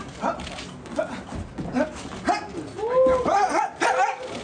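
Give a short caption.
A boxer's sharp breaths and grunts, one after another as he throws punches while shadowboxing.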